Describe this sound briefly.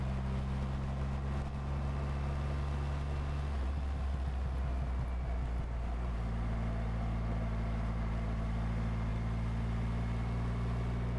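Triumph Rocket 3 R's 2,458 cc inline three-cylinder engine running steadily while the bike is ridden along, heard from the rider's seat.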